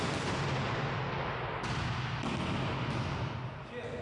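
A volleyball spiked hard, a sharp smack right at the start, then the ball bouncing a couple of times about two seconds in, with the gym hall echoing.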